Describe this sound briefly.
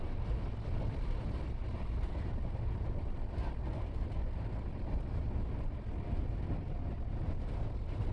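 Jan Shatabdi Express passenger train running: a loud, deep, steady rumble that never lets up.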